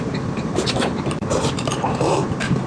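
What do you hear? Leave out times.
Two people eating at a table: quiet chewing of dumplings and slurping from glasses, with scattered light clicks of chopsticks against glass and plate.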